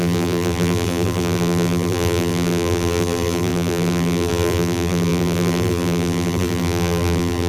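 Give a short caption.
Cabin sound of a Beech 76 Duchess light twin on final approach: its two four-cylinder Lycoming piston engines and the airflow run steadily under a constant wash of noise, with the engine tones shifting in pitch now and then.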